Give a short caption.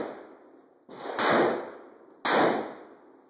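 Two magnum revolvers, a .454 Casull Taurus Raging Bull and an S&W .460, firing in turn.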